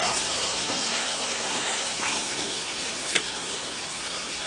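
Steady hiss of noise with a few faint clicks, the sharpest about three and a half seconds in.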